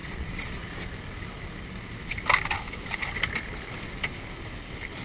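Steady low rumble of a small boat running with its outboard motor in choppy water, with a few short sharp clicks and splashes about halfway through.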